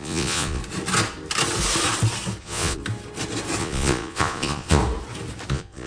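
A box cutter slicing through packing tape along a cardboard shipping box, with repeated scraping and rasping strokes. Near the end the cardboard flaps are pulled open.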